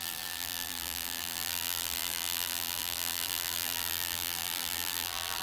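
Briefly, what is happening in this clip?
Cordless drill running steadily with a step drill bit pressed into thin aluminum flashing, a steady motor whine throughout.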